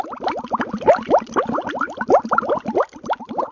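Water bubbling: a dense, quick run of short rising plops that cuts off suddenly at the end.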